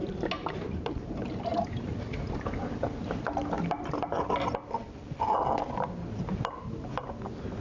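Water running and splashing at a toilet's cistern, with many small clicks and knocks of hard plastic parts being handled.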